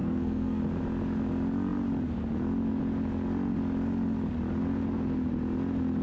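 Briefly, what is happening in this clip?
Can-Am ATV engine running steadily at a cruising pace, with tyre and wind noise underneath.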